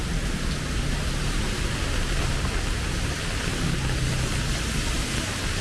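Heavy rain pouring steadily, with the low rumble of road traffic engines underneath.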